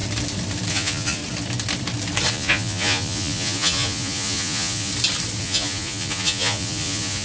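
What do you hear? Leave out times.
Fried rice sizzling in a stainless steel wok as a metal spatula stirs and tosses it, with frequent short scrapes and clinks of the spatula against the steel.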